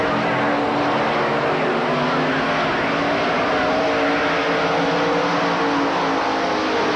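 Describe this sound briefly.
Dirt late model race cars at speed, several engines running at once. Their pitches waver up and down over a steady hiss.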